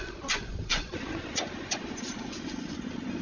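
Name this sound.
hammer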